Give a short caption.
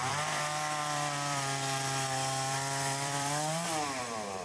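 Gas chainsaw carving wood, running at high speed under load.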